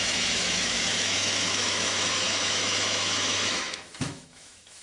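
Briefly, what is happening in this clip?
Cormak ZX 7045 mill-drill running at speed with a steady motor hum and whine while it drills a metal block: first a centre drill.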